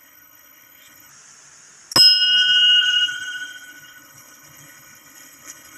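Hanging temple bell struck once about one and a half seconds in, ringing with several clear tones that fade away over about two seconds.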